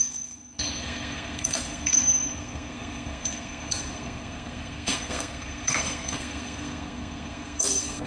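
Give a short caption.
Sharp metal clinks and knocks of steel tooling being handled and fitted at a lathe tool post.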